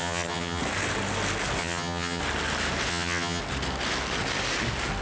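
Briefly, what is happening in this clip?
Clear plastic wrapping crinkling and crackling as it is pulled and torn off a light-stand tripod by hand, with many small sharp crackles packed close together.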